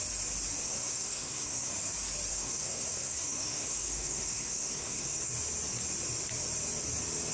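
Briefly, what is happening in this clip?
Steady background noise, a high hiss over a low rumble.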